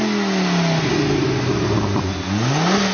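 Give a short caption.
Ford Focus ST's 2.5-litre turbocharged five-cylinder engine sounding through a Cobra Sport stainless steel cat-back exhaust with resonated centre section.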